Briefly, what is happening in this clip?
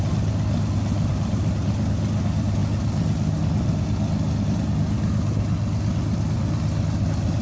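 Avro Lancaster's Packard-built Rolls-Royce Merlin V12 engines idling steadily during a ground run, a deep even drone with no change in speed.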